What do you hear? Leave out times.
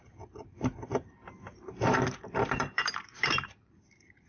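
Hand-cranked metal meat grinder being taken apart: the ring nut unscrewed, the cutting plate and auger pulled out and set down on a plastic tray, giving many metal clinks, scrapes and knocks.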